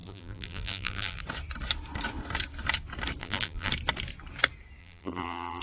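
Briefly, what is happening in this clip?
Screws being driven into a plastic steering-wheel switch housing with a small powered screwdriver: a long run of quick, light clicks and ticks.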